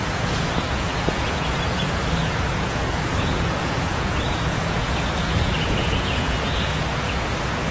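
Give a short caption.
Outdoor ambience: a low wind rumble on the microphone with faint, scattered birdsong.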